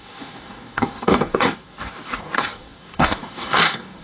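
A cardboard model kit box being opened and handled: the lid scraping and knocking against the box in a series of short rustles and knocks, starting about a second in.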